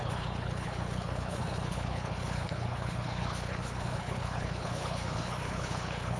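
A car engine idling steadily close by, with a few faint clicks over it.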